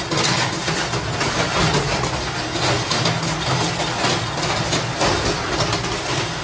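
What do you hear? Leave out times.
Steady running of workshop machinery with continual clinking and rattling of small metal parts throughout.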